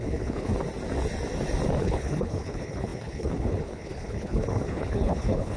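Gusty wind buffeting the microphone over the wash of rough Lake Michigan waves breaking against the shore and marina breakwall.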